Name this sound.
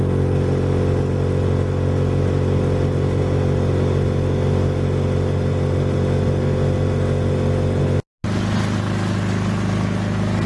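outboard motor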